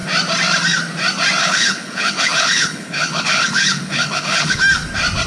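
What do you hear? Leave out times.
Plain chachalacas calling in bouts of harsh, repeated calls.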